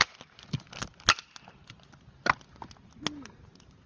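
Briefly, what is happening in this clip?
Dry dead branch being snapped into firewood by striking it down against a rock.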